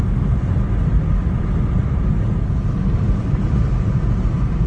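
Steady wind and road noise inside a moving car with a window open, a loud low rumble of air buffeting the cabin.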